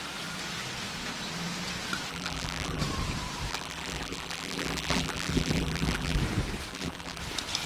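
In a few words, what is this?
pot of water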